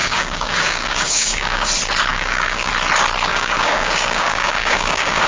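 Handling noise from a timing belt being worked by hand in a disassembled Epson L1455 inkjet printer: two short scraping rasps about one and a half seconds in, then a run of faint scratches and rubs against the printer's frame.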